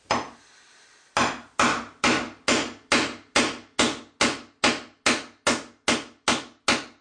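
Hammer tapping a drain removal tool down into a bathtub drain: one strike, then about sixteen steady strikes roughly two a second, each ringing briefly, stopping near the end. The tapping seats the tool tighter in the drain so it grips when turned.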